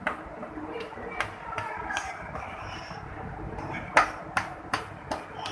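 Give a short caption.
A fork pricking sauced pizza dough on a metal pizza pan.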